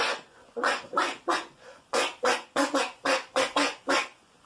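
A man imitating a duck with his voice: a quick run of about a dozen short "quack" sounds in a steady beat.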